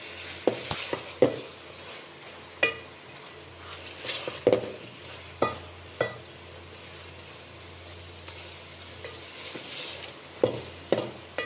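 Mutton and tomato masala sizzling in an aluminium pot while it is stirred and turned with a ladle, the ladle knocking and scraping against the pot at irregular moments over a steady frying hiss and low hum. This is the bhuna stage, the meat being fried down in its spices.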